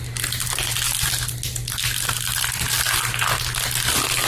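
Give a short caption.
Foil wrapper of a Magic: The Gathering booster pack crinkling as it is handled and torn open.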